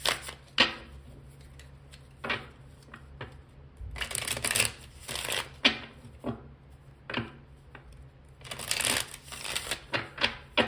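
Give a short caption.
A tarot deck being shuffled by hand: an irregular run of quick card slaps and riffles, in clusters with short pauses between them.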